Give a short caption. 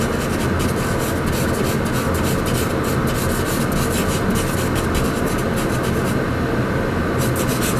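Charcoal scratching and rubbing on paper in quick, dense strokes.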